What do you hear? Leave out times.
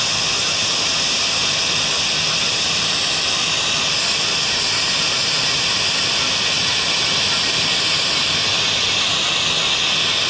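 COMET Höllenlichter blue Bengal flare, a category F1 handheld Bengal fire, burning with a steady hiss as it jets flame.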